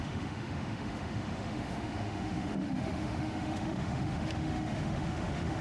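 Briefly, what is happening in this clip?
Steady low rumble throughout.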